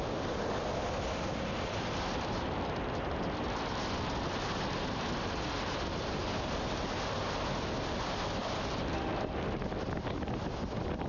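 Motorcycle riding at highway speed: steady wind buffeting on the microphone, with the bike's running noise underneath.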